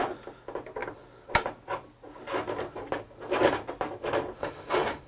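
Scattered light clicks, knocks and rustles of hands unbolting and taking off a carriage wheel on a longarm quilting frame, with one sharp click about one and a half seconds in.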